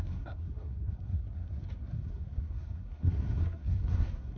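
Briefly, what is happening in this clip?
Steady low rumble of a vehicle's engine and tyres heard from inside the cab while driving a rough single-track road.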